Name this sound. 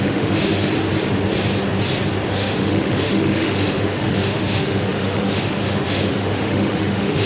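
spray can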